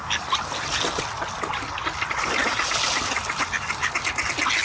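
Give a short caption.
A flock of mallard ducks quacking and chattering, many short calls overlapping in quick succession.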